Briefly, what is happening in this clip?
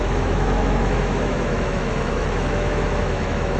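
Telehandler's diesel engine running under the operator's seat as the machine works, a steady low rumble with a whine that rises and falls in pitch.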